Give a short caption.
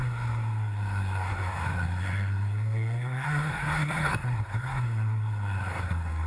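Rotax 125 Max single-cylinder two-stroke kart engine at racing speed, heard from on board the kart: the revs climb and fall again and again as it accelerates out of corners and backs off into the next.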